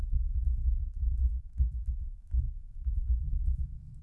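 Typing on a computer keyboard: a run of dull keystrokes with a low thud under each, broken by a couple of short pauses.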